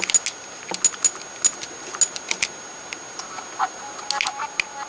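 Quick, irregular clicks of a Sony PSP being operated, its buttons pressed to move through the menus, in small bursts with short pauses between.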